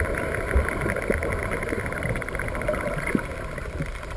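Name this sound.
melon-headed whale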